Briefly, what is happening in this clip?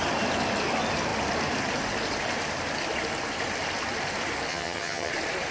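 Shallow river running over a stony bed.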